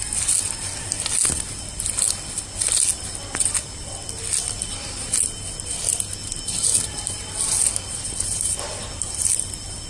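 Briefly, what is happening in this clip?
Sulcata tortoise biting and tearing at fresh leaves.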